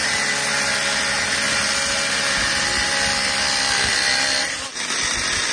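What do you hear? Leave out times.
Angle grinder running, its abrasive disc cutting through the protruding end of a steel rod and throwing sparks.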